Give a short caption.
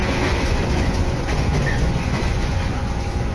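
Sanyo Line electric train running steadily, heard from inside the passenger car: a constant rumble of the wheels on the rails and the running gear.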